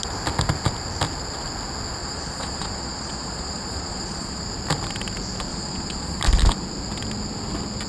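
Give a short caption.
A steady, high insect chorus, with several sharp knocks and scuffles from small birds landing and moving about right next to the camera.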